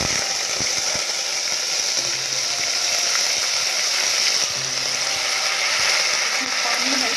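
Hot ghee sizzling as soaked rice is added to it in a pressure cooker, with whole spices frying in the fat. The sizzle starts suddenly as the wet rice hits the ghee, then holds steady.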